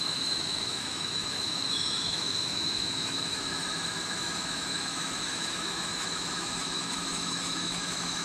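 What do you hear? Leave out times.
Plastic corrugated-hose extrusion line running.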